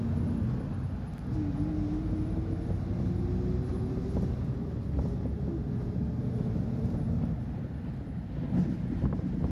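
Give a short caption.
City bus interior on the move: a steady low engine and road rumble.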